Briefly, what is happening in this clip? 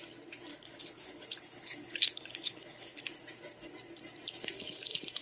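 A cat licking paste treat from a squeeze tube: a long run of small, irregular wet lapping and smacking clicks, with a few sharper clicks, over a steady low hum.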